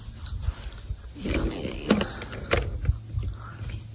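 Low, steady wind rumble on the microphone outdoors, with a few light clicks of handling.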